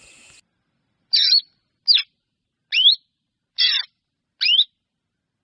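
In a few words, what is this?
bird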